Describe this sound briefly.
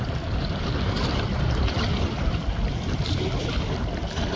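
Wind buffeting the microphone: an uneven low rumble with a steady hiss over it.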